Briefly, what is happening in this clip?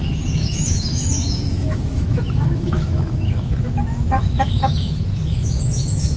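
Steady low outdoor background rumble, with a few short, high-pitched animal calls scattered through it.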